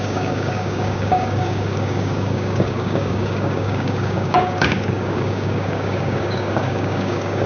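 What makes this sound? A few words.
frying pan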